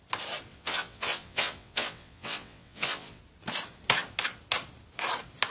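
A plastic card scraped in short, quick strokes over paint-covered plastic wrap, about two swipes a second, the wrap crinkling under it.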